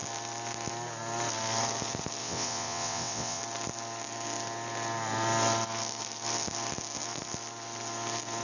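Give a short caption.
TB43 two-stroke brush cutter running at high throttle, its nylon trimmer line whirring through grass.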